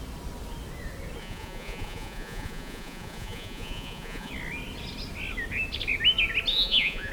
Mill Wood near Brightling, East Sussex - Garden Warbler and Cuckoo
Recorded whilst on cycle along this bridleway at TQ695227. Garden Warbler heard close to path (with Cuckoo to the north).
United Kingdom